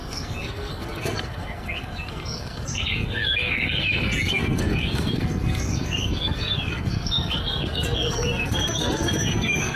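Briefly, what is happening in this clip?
Many small songbirds chirping and calling in quick, overlapping notes, over a steady low background rumble.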